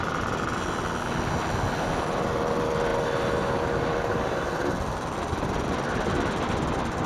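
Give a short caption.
Kawasaki KR150 two-stroke motorcycle engine running under way, over heavy rushing wind and road noise.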